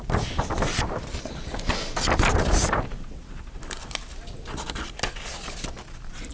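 Sheets of paper rustling and sliding as the page is moved aside for the next one, loudest about one and a half to two and a half seconds in, with a sharp click about five seconds in.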